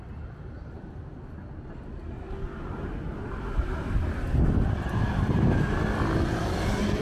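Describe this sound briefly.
City street traffic at a junction, with a vehicle passing close by.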